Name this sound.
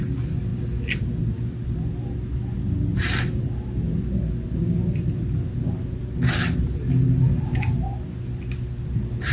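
touch sensor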